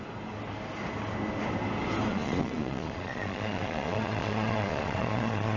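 Autorack freight cars of a passing freight train rolling by: a steady rumble of steel wheels on the rails with a low hum, growing slightly louder.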